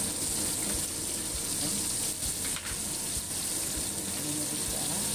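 Steady hiss of chicken frying in hot oil, with a few faint clicks.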